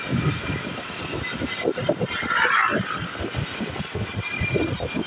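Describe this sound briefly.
Moving vehicle on the road, with gusty wind buffeting the microphone over the road and engine noise.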